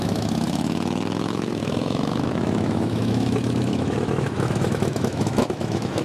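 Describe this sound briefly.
A procession of many motorcycles riding past, a steady engine rumble.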